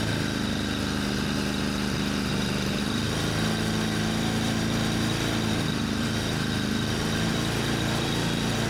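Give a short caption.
Wood-Mizer LT35 sawmill engine idling steadily.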